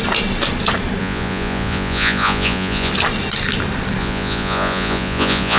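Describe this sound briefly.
Close-miked chewing and biting of pan-fried noodles and crisp vegetables, with many small crisp crunches and mouth clicks scattered throughout.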